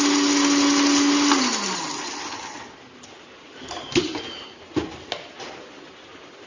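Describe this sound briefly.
Small electric blender grinding peanuts with a steady motor whine.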